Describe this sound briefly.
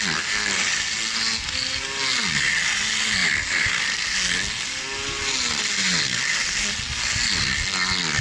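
Small string trimmer running, its spinning line whipping through grass with a steady hiss, the motor's pitch rising and falling over and over as it cuts.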